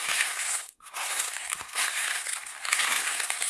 Sound effects > Objects / House appliances
GAMEBoard Handling Jigsaw Puzzle Pieces in a box
Handling jigsaw puzzle pieces in a cardboard box recorded with a H4n in stereo.